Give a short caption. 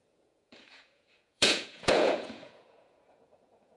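Savage Model 10 bolt-action rifle with a Gemtech Quicksand suppressor firing.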